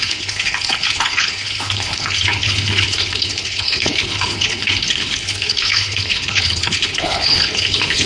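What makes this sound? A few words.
frying oil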